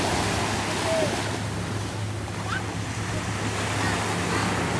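Distant jet ski engine running steadily, driving water up the hose to a flyboard, over wind and surf noise.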